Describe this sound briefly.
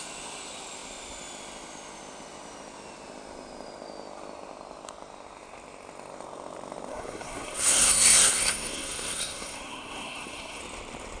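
DLE 20 single-cylinder two-stroke petrol engine of a radio-controlled model plane in flight, a buzzing drone.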